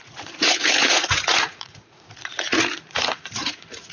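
Philippine peso coins clinking and clattering in uneven bursts as they are shaken out through the small hole of a piggy bank and raked together by hand on a cloth-covered table.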